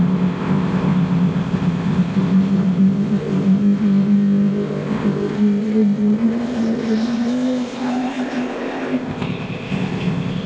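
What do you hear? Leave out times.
Lamborghini Aventador V12 engine pulling at low revs: one strong, steady note that creeps slowly higher.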